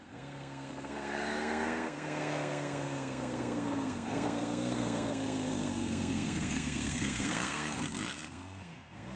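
Yamaha XS650 parallel-twin motorcycle accelerating hard, the revs climbing, dropping at a gear change about one and a half seconds in, then climbing again. It comes close and passes by with the pitch bending down, and dips briefly near the end.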